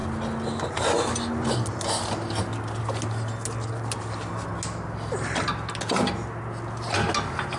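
Handling noise from an air helper spring assembly with metal brackets being worked into place under a pickup's frame: scattered knocks, clicks and rubbing, with a few sharper knocks in the second half. A steady low hum lies underneath.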